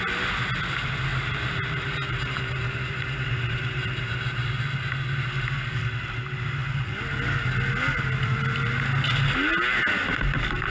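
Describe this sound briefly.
2002 Yamaha SX Viper 700 snowmobile's two-stroke triple engine running along a snow trail at speed, under a loud rushing noise.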